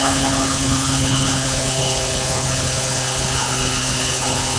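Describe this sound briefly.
Electric random orbital sander running steadily with its round pad rubbing on a wooden surface: an even motor whine over a rasping hiss.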